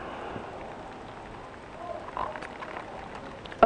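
Steady rain falling in a thunderstorm, an even hiss with a few sharp drop ticks in the second half.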